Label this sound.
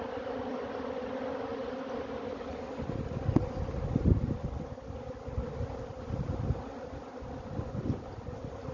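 honeybees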